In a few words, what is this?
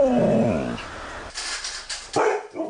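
dog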